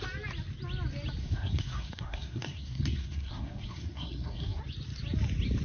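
Several people talking in the background, their voices overlapping, with a few sharp clicks and a steady low rumble underneath.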